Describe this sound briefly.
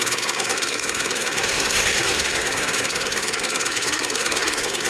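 Film projector running.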